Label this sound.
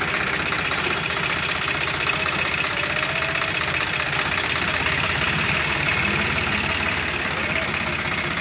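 tractor engine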